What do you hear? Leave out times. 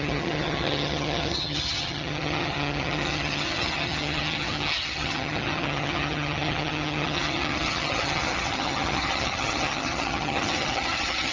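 Homemade circular saw bench (mesin serkel rakitan) running steadily as a teak log is pushed along its table: a constant mechanical drone with a steady low hum.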